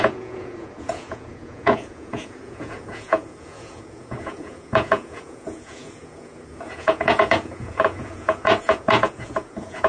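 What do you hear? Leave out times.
Silicone spatula stirring and scraping flour and cocoa into butter in a glass mixing bowl: irregular soft taps and scrapes against the glass.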